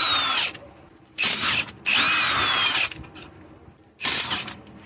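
Cordless power tool on a socket spinning off the front engine mount's nuts, in several short runs of whirring, each with a high whine that slides down in pitch.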